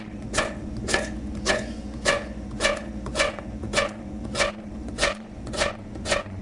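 A kitchen knife chopping on a cutting board in steady, even strokes, a little under two a second, over a low steady hum.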